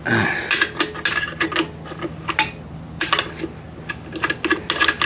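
Irregular metallic clicks and knocks as a B-series transmission case is worked by hand against a modified F23 engine block at the bell-housing flange, metal tapping on metal while checking the fit.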